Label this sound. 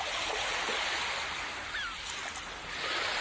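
waves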